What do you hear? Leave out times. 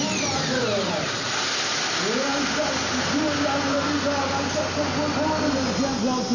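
Twin gas-turbine engines of a custom pulling tractor whining steadily at full power through the pull.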